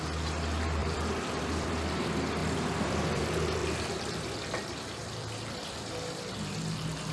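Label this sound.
kitchen knife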